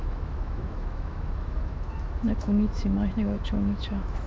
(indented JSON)
{
  "title": "Märkisches Ufer, Berlin, Germany - tiny boats at the foot of river Spree ships, still fish, pigeon",
  "date": "2015-09-02 14:28:00",
  "description": "spoken words with the city sounds, wind\nfor the Sonopoetic paths Berlin",
  "latitude": "52.51",
  "longitude": "13.41",
  "altitude": "40",
  "timezone": "Europe/Berlin"
}